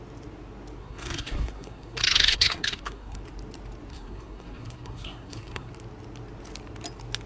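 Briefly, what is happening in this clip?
House sparrows feeding at a bowl of mixed seed: irregular small clicks and crunches of beaks picking at the seed.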